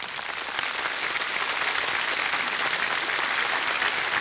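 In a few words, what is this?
crowd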